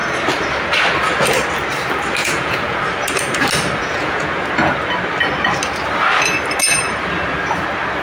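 Scattered light metallic clicks and clinks of a wrench and screwdriver on the rocker-arm adjusting screw and locknut of a Kubota V1505 diesel's exposed valve train, while the valve clearance is set. One sharper ringing clink comes about six and a half seconds in.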